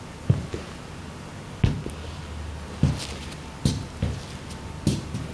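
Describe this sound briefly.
Footsteps of Sendra cowboy boots on a ceramic tile floor: a series of hard heel knocks, about seven, at an uneven walking pace.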